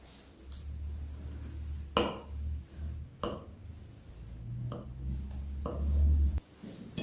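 A knife cutting into a soft sponge cake on a glass serving plate: faint handling sounds, with a handful of sharp clicks and knocks of blade and glass over a low rumble that stops suddenly near the end.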